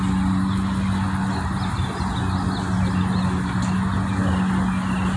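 Outdoor yard ambience with free-ranging chickens: many short, high chirps scattered over a steady low hum.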